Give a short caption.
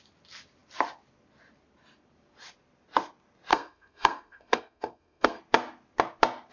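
Kitchen knife chopping on a wooden cutting board, mincing garlic.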